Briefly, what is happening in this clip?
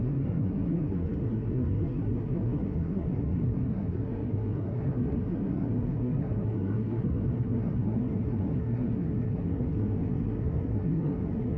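Steady, loud cabin noise inside a Boeing 737-800 heard from a window seat over the wing during its descent: the drone of its CFM56-7B turbofan engines blended with the rush of air along the fuselage, with a faint steady hum running through it.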